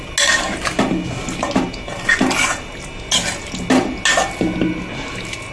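Chicken pieces being mixed by hand in a wet spice marinade in a metal bowl: soft squishing and scraping, with sharp metallic knocks from the bowl about once a second.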